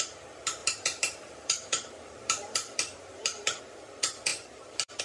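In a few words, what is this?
hammer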